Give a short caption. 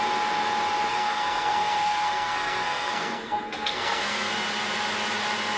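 Handheld hair dryer blowing steadily as it dries a wet cat's fur.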